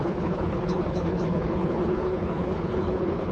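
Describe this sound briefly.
Low, steady engine drone of a passing tanker.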